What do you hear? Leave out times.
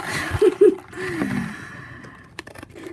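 Cardstock and patterned paper being handled and shifted about on a craft mat.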